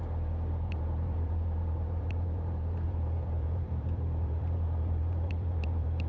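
Cessna 172's piston engine idling with a steady low drone, propeller turning, while the plane creeps along at walking pace. A few faint short ticks come on top of it.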